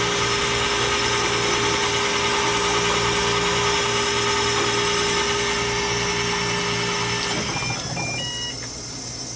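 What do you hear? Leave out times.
Electric snowflake-ice (bingsu) machine running steadily, its motor humming with a few light knocks, as it shaves a frozen block into fine snow.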